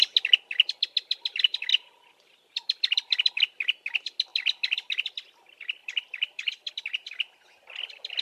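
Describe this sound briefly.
A pair of bar-throated apalises singing a duet.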